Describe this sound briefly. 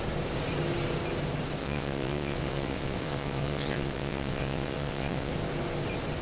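Fan running steadily: an even hiss with a low hum.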